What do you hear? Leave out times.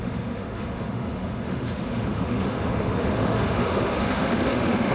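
Regional passenger train leaving the station and passing close by. Its running noise swells as the locomotive nears and fades as the carriages roll past.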